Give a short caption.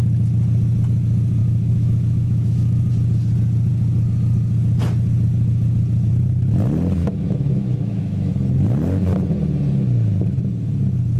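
Mk3 Volkswagen Jetta's 2.0-litre four-cylinder idling steadily through a catback exhaust with a cheap eBay muffler and dual tips.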